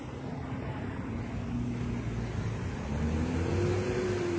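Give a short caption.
Car engines in passing traffic, their notes rising and falling.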